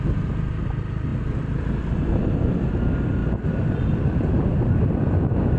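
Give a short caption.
Motorcycle running while riding along a road, with wind buffeting the microphone in a steady, loud rush.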